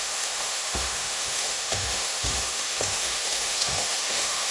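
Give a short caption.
Oyster mushrooms sizzling in a reduced oyster-sauce glaze in a frying pan, with a steady hiss.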